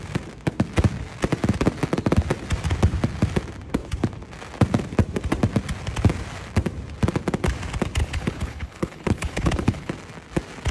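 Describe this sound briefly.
Fireworks display: aerial shells bursting overhead in rapid, continuous succession, a dense run of bangs.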